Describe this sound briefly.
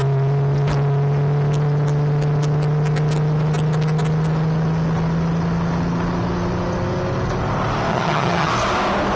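Datsun 280ZX race car's 2.8-litre straight-six, loud, heard from inside the cabin under hard acceleration.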